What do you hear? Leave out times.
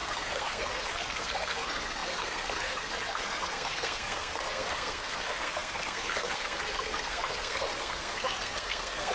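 A small stream spilling over wet rocks in a low cascade: a steady trickling and splashing of water, flecked with small droplet splashes.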